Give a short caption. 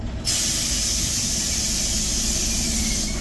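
Interior of a Scania OmniCity city bus.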